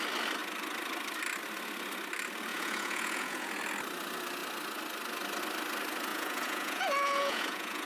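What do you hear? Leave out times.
Steady engine-like running noise as the miniature toy tractor drives along, with a few faint clicks.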